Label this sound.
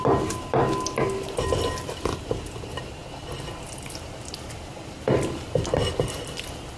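fork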